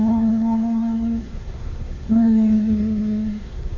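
A woman humming a slow tune in two long held notes, each over a second, with a short gap between them.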